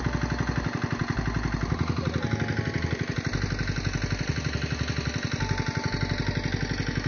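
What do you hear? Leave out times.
Engine of a water pump running steadily with a fast, even throb, pumping water out of a river stretch to drain it.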